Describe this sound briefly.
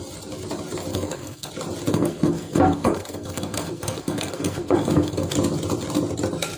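Wire whisk beating against a glass bowl: a fast, steady rattle of clicks.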